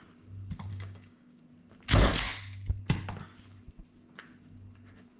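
Desk-work knocks: a self-inking rubber stamp being handled and set down on a desk, with one loud thump a little over one and a half seconds in, a second knock about a second later, then small taps and clicks of a pen and papers.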